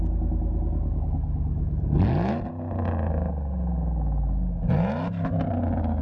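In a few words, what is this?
car engine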